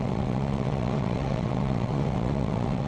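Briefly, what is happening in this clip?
Cessna 150's Continental O-200 four-cylinder engine and propeller running steadily in flight, heard loud inside the cockpit as an even, unchanging drone.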